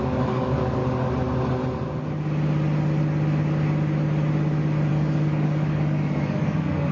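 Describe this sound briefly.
Diesel railcar (KRD commuter train) engine running under way, heard from inside the carriage.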